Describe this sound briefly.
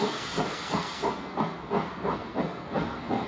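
A 0-4-0 steam locomotive crossing a steel truss bridge overhead, its steam hissing loudly, with a regular beat building under the hiss.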